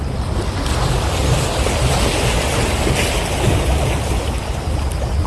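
Sea waves washing over a rocky shore, with wind rumbling on the microphone; the hiss of the wash swells about half a second in and eases off later.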